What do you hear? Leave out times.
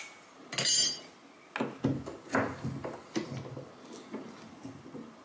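Irregular metallic clicks, clinks and knocks of a Stgw. 57 rifle trigger housing being handled and clamped in a bench vise.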